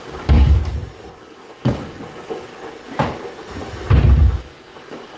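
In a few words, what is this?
pots and pans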